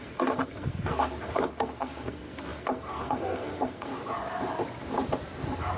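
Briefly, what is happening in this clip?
Hand screwdriver backing screws out of a painted access cover.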